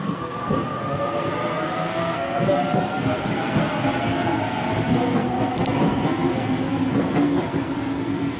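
Sydney Trains Waratah (A-set) double-deck electric train pulling away, its traction motors whining in several tones that climb slowly in pitch as it accelerates, with wheels clicking over rail joints. Loudest in the middle, fading near the end as the train draws off.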